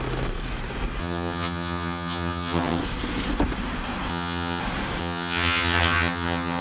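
Car engine and road noise heard from inside the cabin as the vehicle rolls slowly forward, a steady low rumble. A short rush of noise comes about five and a half seconds in.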